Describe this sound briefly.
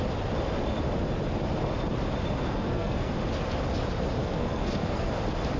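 Wind buffeting the microphone of a roof-mounted GoPro Hero 10 on a moving car: a loud, steady, low rush, with the car's road noise beneath it.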